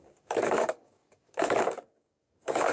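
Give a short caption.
Base of a roughly 450-pound Generac 22 kW standby generator scraping across a concrete pad as it is shoved along by hand. The scrapes come in about fifteen short, irregular strokes.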